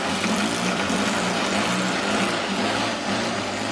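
Engine of a Flair Puppeteer radio-controlled model biplane running loud and steady as the model moves across the grass field.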